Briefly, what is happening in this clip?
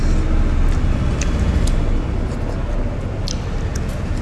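Steady low rumble of background noise with scattered short clicks and smacks from two people eating noodles straight off their plates with their mouths.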